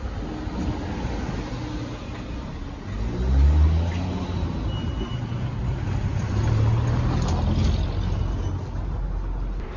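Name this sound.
car engine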